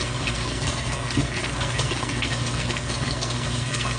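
Water trickling and bubbling in a reef aquarium sump, with small faint splashes, over the steady low hum of the protein skimmer's pump.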